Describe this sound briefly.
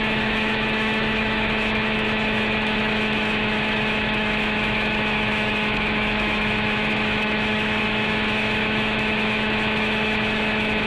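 The Zenoah G29RC two-stroke gasoline engine of an RC Mongoose helicopter, heard up close from a camera on board, running steadily at flight speed.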